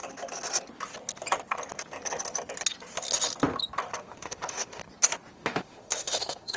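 A 14 mm spark plug socket and ratchet clicking and clinking as the spark plugs are loosened and unscrewed from a Toyota A25A four-cylinder engine, with light metal tapping as tools and plugs are handled. The clicks come irregularly, a few louder ones about three and a half and five and a half seconds in.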